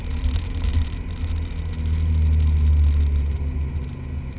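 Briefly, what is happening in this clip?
Autocross car's engine heard from inside the cabin during a timed run, its note rising and falling as the driver accelerates and lifts between cone gates.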